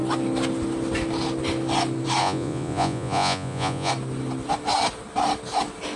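Metal palette knife scraping and dabbing thick acrylic paint on a stretched canvas: a series of short, irregular, soft scrapes.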